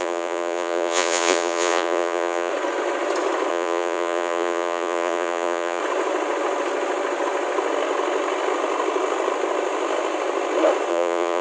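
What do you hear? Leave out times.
Diesel engines of a JCB 3DX backhoe loader and a Mahindra tractor running steadily at idle, with a rattle.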